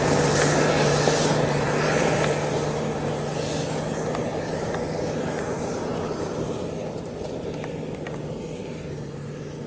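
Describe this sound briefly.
Off-road SUV's engine working hard as it climbs a steep muddy slope, its sound fading steadily as the vehicle drives away up the hill.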